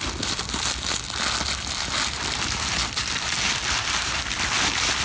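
Bubble-wrap packaging crinkling and crackling as it is handled and pulled off a Blu-ray case by hand, a steady run of small crackles.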